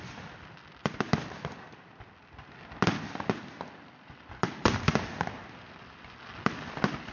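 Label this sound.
fireworks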